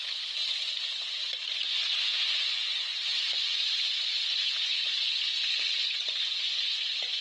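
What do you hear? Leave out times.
Pieces of katla fish frying in hot mustard oil in a kadai: a steady, loud sizzle that starts suddenly as the first piece slides into the oil, with a few light pops.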